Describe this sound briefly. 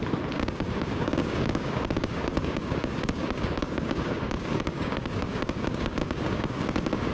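Fireworks display.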